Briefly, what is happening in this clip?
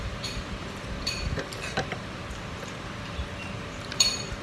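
Metal spoons clinking against ceramic bowls and plates during a meal: a handful of separate light clinks.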